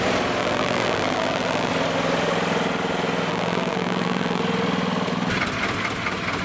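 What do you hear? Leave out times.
Tractor engine running steadily with the disinfectant sprayer at work.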